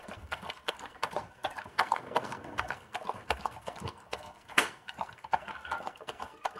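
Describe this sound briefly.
A cat eating food from a metal bowl: a dense, irregular run of wet chewing and smacking clicks.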